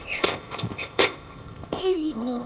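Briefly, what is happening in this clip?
Several sharp plastic clicks of a children's pop-up toy, its lids being pressed and snapped shut one at a time.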